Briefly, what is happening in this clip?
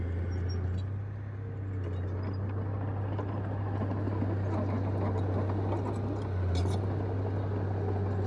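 Heavy diesel engine of earthmoving machinery running with a steady low drone.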